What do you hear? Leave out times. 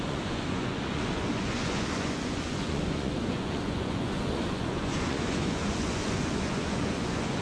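Ocean surf breaking and washing up a beach, a steady rushing wash that swells and eases, with wind buffeting the microphone.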